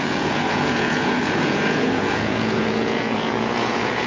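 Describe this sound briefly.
Flat-track racing motorcycles running hard around a dirt oval, the engine note rising and falling as the riders accelerate and back off through the turns.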